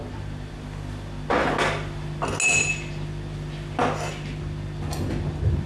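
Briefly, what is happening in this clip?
Metal knife and fork knocking, scraping and clinking against a ceramic plate while cutting food, in separate strokes.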